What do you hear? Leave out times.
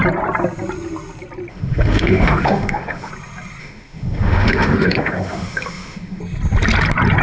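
Scuba regulator breathing underwater.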